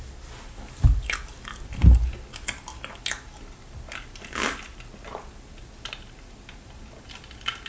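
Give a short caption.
Close-miked eating of soft, sugar-dusted pandoro bread topped with whipped cream: bites and chewing with small wet clicks and mouth smacks.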